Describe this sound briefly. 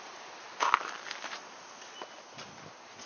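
Scattered sharp clicks and knocks as a residential breaker panel is opened and a circuit breaker is switched on by hand, with footsteps on concrete.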